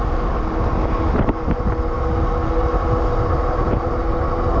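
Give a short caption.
Super73 RX electric bike riding at a steady cruise: wind buffeting the microphone and tyres on asphalt, over a steady whine from the bike's electric motor.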